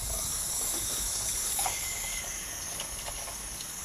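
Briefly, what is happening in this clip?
Water from a garden hose flushing through an LT1 V8's engine block and pouring out of the open knock-sensor holes, splashing onto the frame.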